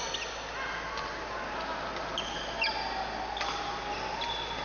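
Badminton doubles rally: sharp racket strikes on the shuttlecock and short squeaks of court shoes on the hall floor, over steady crowd chatter.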